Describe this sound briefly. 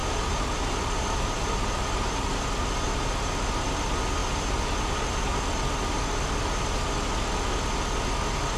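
Vehicle engine idling steadily with the hood open, running again after its starter was replaced.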